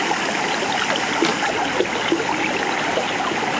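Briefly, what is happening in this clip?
River water flowing: a steady rushing and babbling.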